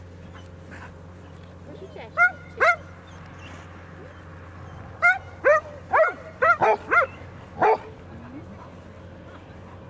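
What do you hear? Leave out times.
A dog barking in short, high-pitched yips in three bouts.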